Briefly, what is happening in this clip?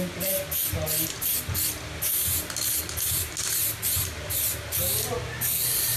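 Aerosol spray paint can hissing as paint goes onto a wall.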